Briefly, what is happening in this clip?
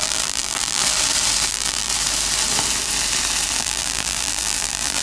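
Cubes of A5 Japanese wagyu sizzling on a hot plate as their fat renders out, with scattered crackles and pops.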